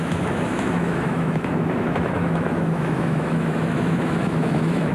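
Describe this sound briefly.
Twin Allison V12 aircraft engines of a modified pulling tractor running hard under sled load, a steady low drone with popping and spitting.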